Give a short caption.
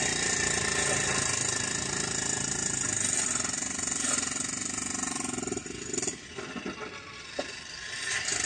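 Roadworks heard from inside a car: a hand-held jackhammer rattling in spells.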